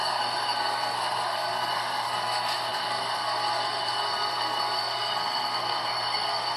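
HO scale Athearn SD40-2 model diesel locomotive running along the track: its sound decoder plays a steady diesel engine sound through the small onboard speaker, over a thin motor-and-gear whine.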